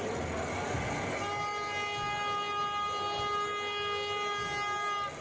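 A horn blown in one long steady note, starting about one and a half seconds in and lasting about four seconds, over crowd chatter.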